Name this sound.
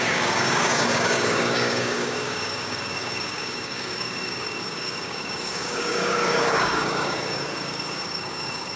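traffic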